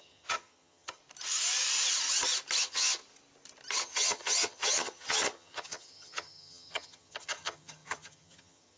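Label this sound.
cordless drill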